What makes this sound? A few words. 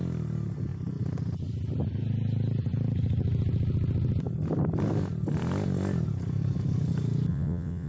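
dirt bike engine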